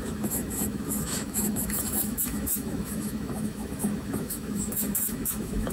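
Pencil scratching on sketchbook paper in faint, quick, irregular strokes.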